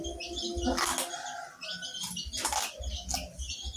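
A person chewing raw leafy greens up close: crisp irregular crunching and wet mouth sounds, with louder crunches about a second in and again near three seconds.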